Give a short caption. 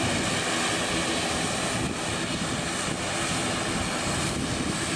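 ATR 42 turboprop taxiing past on the ground: a steady propeller drone with turbine whine.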